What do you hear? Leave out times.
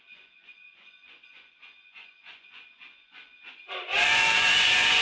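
Cumbres & Toltec narrow-gauge steam locomotive pulling its train away: faint, quick, even exhaust chuffs over a steady hiss.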